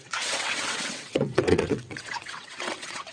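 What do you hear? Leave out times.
Husk sheaths being torn off fresh bamboo shoots by hand, a scatter of crackles and tearing snaps.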